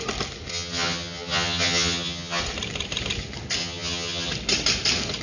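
Irregular sharp clicks and snaps, unevenly spaced, over a steady outdoor background noise with faint voices.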